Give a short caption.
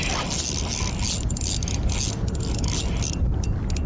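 Shimano Vanford spinning reel being cranked: its gears whir in stretches.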